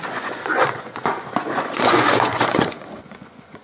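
Rustling and crinkling of packaging as items are handled in a cardboard parcel, with a few sharp clicks; it dies down near the end.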